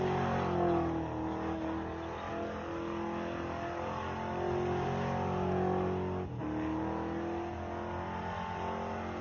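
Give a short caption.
Chevrolet El Camino's engine held at high revs through a long burnout.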